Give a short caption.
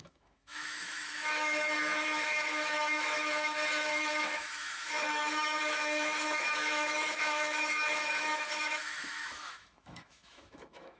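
Small cordless drill boring through the composite fuselage of a model aircraft.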